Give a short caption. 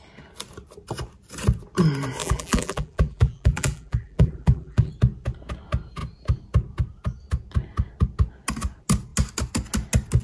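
Bottom of a drinking glass tamping buttered biscuit crumbs down into a springform pan for a cheesecake crust: a run of quick light taps and clicks.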